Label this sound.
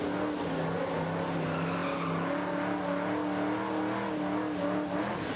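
car burnout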